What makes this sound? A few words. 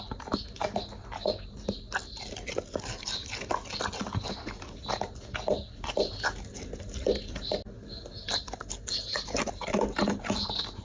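dog chewing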